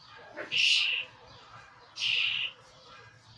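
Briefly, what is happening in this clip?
Emu chicks peeping.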